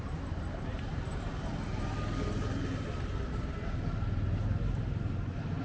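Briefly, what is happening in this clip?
Town street ambience.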